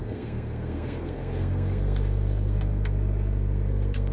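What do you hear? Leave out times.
Car engine running and road noise heard from inside the cabin while driving.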